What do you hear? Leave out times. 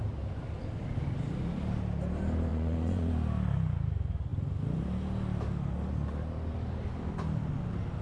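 Small motorcycle engines of sidecar tricycles running and passing along a street, the engine pitch rising and falling as they go by, with general street traffic noise.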